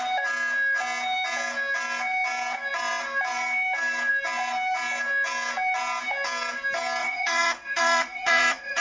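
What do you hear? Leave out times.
Fire alarm horns sound in alarm together with a Wheelock E70 speaker-strobe playing an alternating hi-lo tone, giving a loud mix of buzzing horn pulses and two alternating pitches.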